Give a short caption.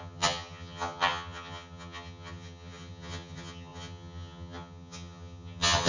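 Screwdriver working out the small screws of an LG UltraFine 5K monitor's metal bottom plate.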